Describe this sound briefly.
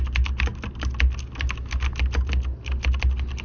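Typing on a computer keyboard: a few scattered keystrokes.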